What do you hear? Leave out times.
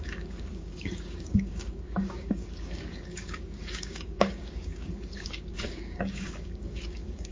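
Wooden spoon stirring a wet mix of diced tomatoes, meat and vegetables in an enamelled braiser: faint, irregular wet squelches and soft clicks of the spoon against the pan.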